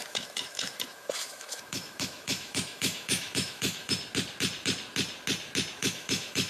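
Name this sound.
tapping tool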